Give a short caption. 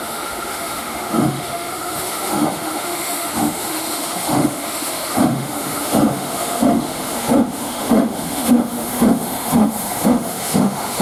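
Steam locomotive starting a train.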